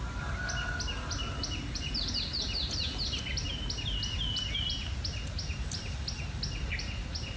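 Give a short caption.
A bird singing.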